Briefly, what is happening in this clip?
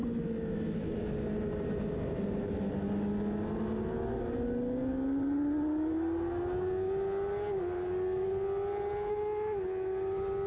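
Kawasaki ZX-6R 636 inline-four engine at high revs on track, heard from on board.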